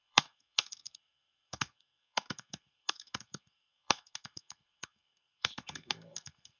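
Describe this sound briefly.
Typing on a computer keyboard: quick runs of keystrokes with short pauses between words.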